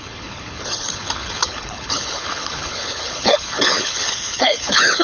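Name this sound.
plastic bag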